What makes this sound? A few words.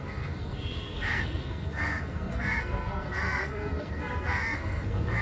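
bird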